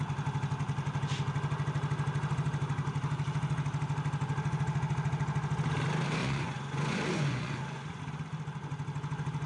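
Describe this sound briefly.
Yamaha Mio Soul GT scooter's fuel-injected single-cylinder four-stroke engine idling steadily, running normally now that the fuel pump delivers fuel.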